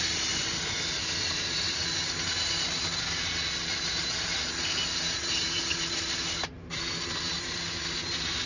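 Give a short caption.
Cordless drill spinning a wire cup brush against a rusty steel wheel hub, scouring the rust off with a steady harsh whirring grind.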